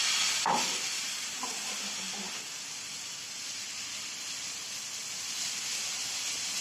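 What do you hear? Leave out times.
Coconut and semolina pancake batter sizzling in a hot ghee-greased frying pan as it is poured in and spread.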